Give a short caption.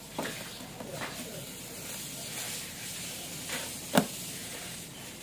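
Cardboard toy box being handled and turned over on a table.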